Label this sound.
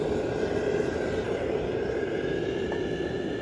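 gas burner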